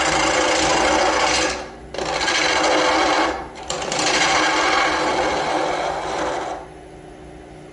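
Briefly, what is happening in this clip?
Wood lathe spinning an off-centre scoop blank while a gouge takes roughing cuts on it, interrupted cuts as the off-balance wood comes round against the tool.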